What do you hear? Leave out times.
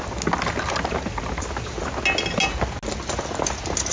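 Water bubbling in a steaming aluminium pot, with scattered light clinks and knocks of a metal strainer ladle.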